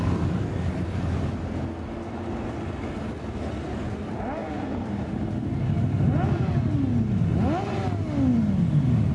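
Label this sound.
motorcycle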